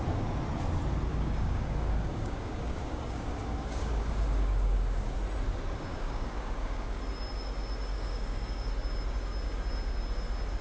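MAZ city bus under way, heard from inside the passenger cabin: a steady low engine and road rumble. A faint high-pitched whine joins it about two-thirds of the way through.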